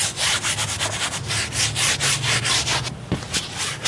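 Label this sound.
paintbrush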